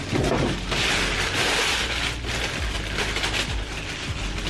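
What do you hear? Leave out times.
Tissue paper and a large paper shopping bag rustling and crinkling as a wrapped tote bag is pulled out, in several bursts.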